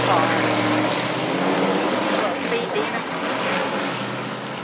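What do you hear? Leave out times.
NASCAR stock car V8 engines running loudly on pit road, their pitch rising and falling as cars move.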